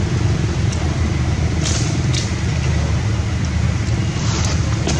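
A steady low rumble of outdoor background noise, with a few faint clicks about two seconds in and again near the end.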